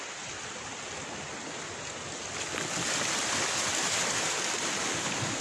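Sea waves washing against the rocks of a shoreline, a steady rushing noise that grows a little louder about three seconds in.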